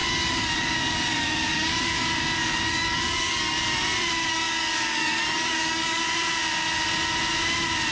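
FPV quadcopter's motors and propellers whining steadily, heard from the onboard GoPro, the pitch wavering slightly with throttle over a low rushing of prop wash and wind.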